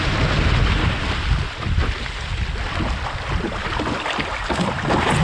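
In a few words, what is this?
boat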